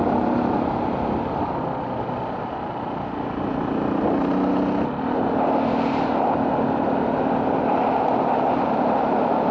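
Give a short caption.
Engine of the vehicle carrying the camera, running along a road with heavy wind and road noise on the microphone. Its note shifts up and down a few times as the throttle changes.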